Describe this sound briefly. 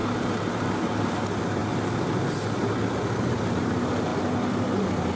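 Diesel engine of an FDNY aerial ladder truck running at low speed, a steady heavy hum.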